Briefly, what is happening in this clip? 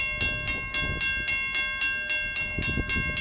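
WCH mechanical railroad crossing bell ringing on, a rapid, even run of metallic strokes.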